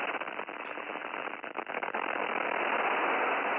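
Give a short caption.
Radio receiver audio from a software-defined radio tuned to the 27.100 MHz CB repeater channel.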